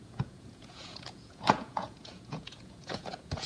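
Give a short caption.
Cardboard toy box handled and torn open by hand: scattered crinkles, scrapes and taps.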